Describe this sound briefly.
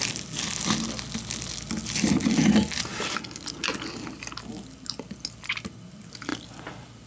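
Close-miked eating sounds: wet chewing of mouthfuls of an egg-and-cheese-topped rice dish, with a knife and fork clicking and scraping against the plate as it is cut.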